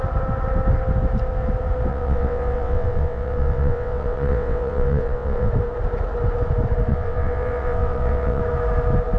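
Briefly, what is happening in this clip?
Motorcycle engine running at a steady cruise, its pitch holding almost level, with wind rushing over the microphone.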